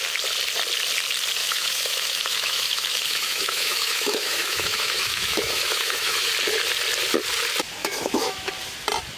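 Sliced ivy gourd sizzling in a hot aluminium pan, frying steadily from the moment it hits the pan. In the second half a perforated metal skimmer stirs it, scraping and knocking against the pan several times while the sizzle eases a little.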